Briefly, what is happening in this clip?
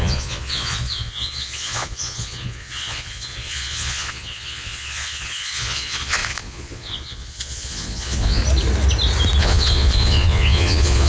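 Songbirds chirping and singing outdoors.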